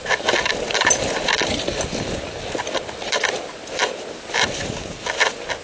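Footsteps crunching in snow, an uneven series of short steps.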